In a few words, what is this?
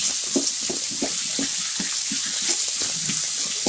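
frying food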